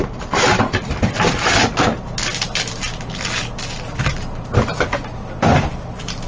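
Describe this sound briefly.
Irregular small handling noises: scattered clicks and knocks with brief rustling and crinkling.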